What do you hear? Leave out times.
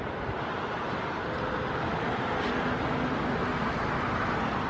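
Steady road traffic noise from passing motor scooters, motorbikes and a van, with faint engine tones rising and falling as they go by.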